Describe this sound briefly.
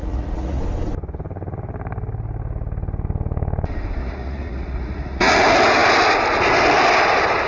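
Attack helicopter's turbines and rotor running, heard in short edited cuts.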